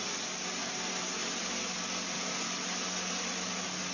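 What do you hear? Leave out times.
Electric-motor-driven machines of a 500 kg/h animal feed pellet line starting up.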